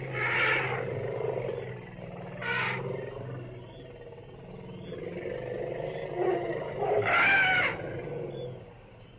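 Wild animal roaring and growling in several long, loud calls, the loudest about three-quarters of the way through, over a low steady hum.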